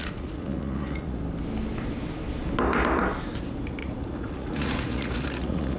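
A crisp-shelled, air-fried breakfast burrito being bitten into and chewed, with faint crunching and crackling in the second half. A short, loud rush of noise comes about two and a half seconds in.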